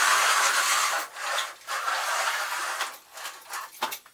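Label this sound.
object handling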